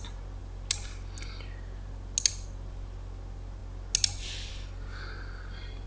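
A few scattered computer mouse clicks, some in quick pairs, over a low steady hum.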